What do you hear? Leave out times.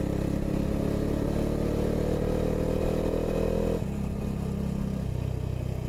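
Motorcycle engine running under way.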